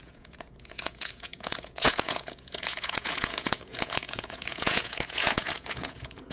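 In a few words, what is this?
foil wrapper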